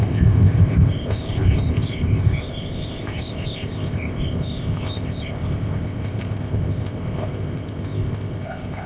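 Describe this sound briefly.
A cow cropping and chewing grass, heard faintly as many small crisp tearing clicks.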